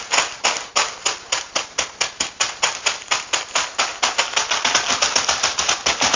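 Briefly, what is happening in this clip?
Ritz crackers being crushed by hand inside a zip-top plastic bag on a countertop.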